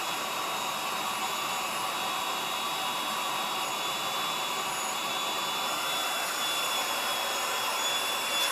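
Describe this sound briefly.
Handheld electric air blower running steadily with a whine, blowing air into a vinyl inflatable chair.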